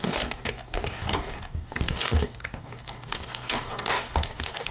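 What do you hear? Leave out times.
Clear plastic wrapping crinkling in irregular crackles as a sealed vinyl figure is handled and lifted out of its box.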